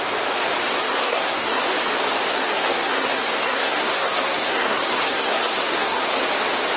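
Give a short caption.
River rapids rushing steadily over rock ledges: a continuous, even wash of whitewater noise.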